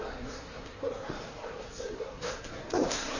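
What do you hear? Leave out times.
O-Pee-Chee Platinum hockey card boxes and foil packs being handled and opened on a table: scattered knocks and clicks of cardboard, with crinkling and tearing of wrappers.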